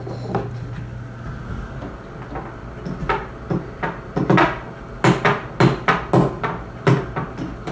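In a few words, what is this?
object handling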